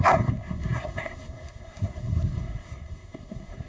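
A Labrador retriever barks once loudly about a third of a second in, then gives a second, fainter bark about a second in, over a low rumble.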